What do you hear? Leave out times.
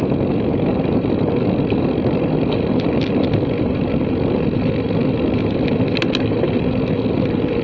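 Steady rumble of a road bicycle's tyres on asphalt mixed with wind, picked up by a camera mounted on the bike during a slow climb.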